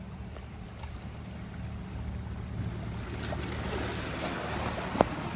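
Seashore ambience: a steady low rumble with waves washing over shore rocks, the wash swelling in the second half, and a single sharp click about five seconds in.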